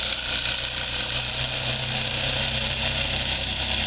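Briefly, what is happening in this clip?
Miniature brass four-cylinder solenoid electric engine running steadily and smoothly, a high even whir over a low hum.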